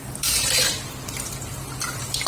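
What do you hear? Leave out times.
Metal spatula scraping and clanking against a stainless steel wok while stirring meat in sauce, in scattered strokes.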